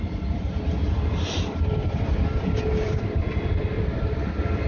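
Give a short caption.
Scania R truck's diesel engine idling steadily, a low rumble with a faint steady whine above it.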